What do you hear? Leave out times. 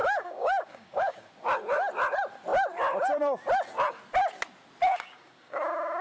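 Several dogs barking and yipping in quick, repeated short barks at a fox they have spotted.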